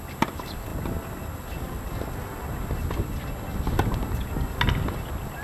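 Tennis ball being struck and bouncing on a hard court: a few sharp pops, one shortly after the start and two more about three and a half and four and a half seconds in.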